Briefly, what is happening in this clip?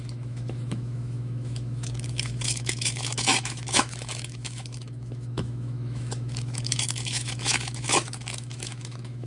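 Baseball trading cards and their foil pack wrappers handled by hand.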